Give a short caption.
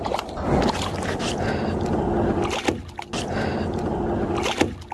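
A hooked smallmouth bass splashing in the water against the side of a kayak as it is landed by hand, with water sloshing and a few sharp knocks from handling against the hull.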